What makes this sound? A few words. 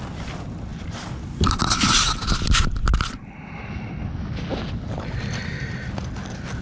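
zipper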